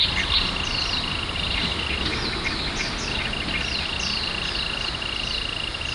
Under the tree, Bird calls, Insect sounds
Puli Township, 桃米巷48號